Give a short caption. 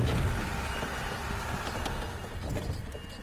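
Small utility vehicle's engine running as it moves off, with a few short, high beeps of its reverse alarm.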